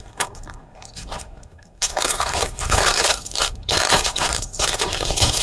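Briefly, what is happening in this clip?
Paper and plastic packaging rustling and crinkling as sticker sheets are slid out of a translucent sleeve by hand.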